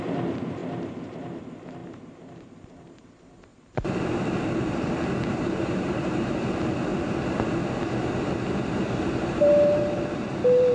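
A logo sting fades out over the first few seconds. It is cut off by the sudden start of a steady airliner-cabin rumble in flight. Near the end come two short chime tones, the second lower than the first.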